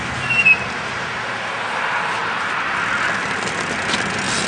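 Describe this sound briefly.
BMX bike rolling on concrete pavement, a steady noise of tyres and wind on the moving camera's microphone.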